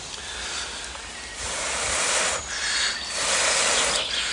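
A person blowing hard into the firebox of a small folding wood-burning stove: two long, hissing breaths of about a second each, to liven a fire that is burning weakly. A single sharp click just at the start.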